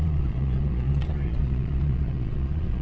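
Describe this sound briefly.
Steady low rumble of a car's engine and tyres, heard from inside the cabin as it drives slowly along a paved road.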